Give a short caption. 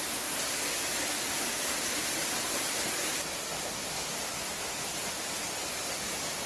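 Small mountain-stream waterfall pouring over and between boulders.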